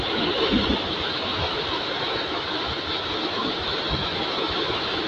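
Heavy rain falling steadily, an even hiss of drops on ground, puddles and roofs, with a low rumble underneath.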